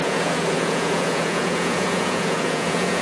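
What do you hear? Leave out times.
John Deere 7780i self-propelled forage harvester running steadily: an even, loud machine drone with a faint whine that comes and goes.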